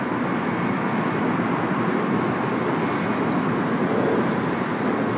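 Steady, even rushing noise of outdoor city ambience heard from high above the streets, with no distinct events.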